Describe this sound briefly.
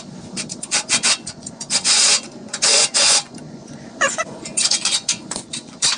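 Cordless drill boring a pilot hole through a steel transmission-mount plate, run in short bursts amid clicks and knocks of handling.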